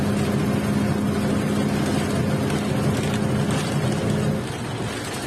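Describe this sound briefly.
Bus heard from inside the cabin while travelling: a steady engine hum over road rumble.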